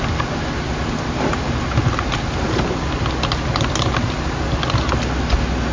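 Computer keyboard typing: faint, irregular keystrokes.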